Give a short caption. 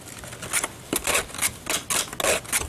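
Folded paper crinkling and rustling as it is pleated and shaped by hand: irregular crisp crackles and snaps, with a few longer rustles.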